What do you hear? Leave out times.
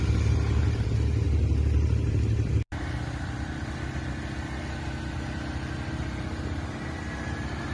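Dirt bike engine running steadily.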